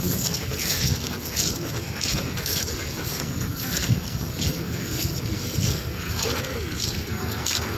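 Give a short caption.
Irregular soft footfalls and rustling in grass over a low outdoor background.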